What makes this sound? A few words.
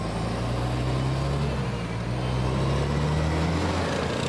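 vehicle engine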